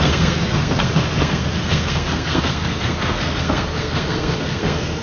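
Passenger carriages of a steam train rolling past, their wheels clicking over the rail joints, with steam hiss from the double-headed steam locomotives working ahead; the sound slowly fades as the train goes by.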